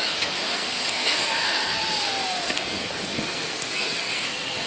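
Small waves breaking and washing over a sandy shore, a steady rushing hiss, with faint distant voices of beachgoers calling over it.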